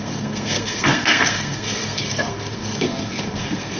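A few faint, scattered clicks and light clinks against a ceramic toilet bowl as a hand handles and rubs it, one or two with a short ring.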